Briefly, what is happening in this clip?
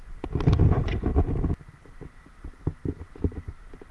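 Irregular low thumps from footsteps and handling of a handheld camera while walking.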